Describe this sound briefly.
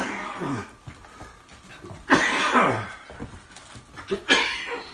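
Miniature dachshund's play barks.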